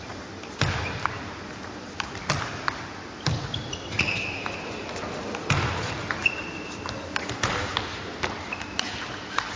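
Table tennis rally: the celluloid ball clicking sharply off the bats and the table at an irregular pace, with heavier thuds of footwork and brief high squeaks of shoes on the court floor.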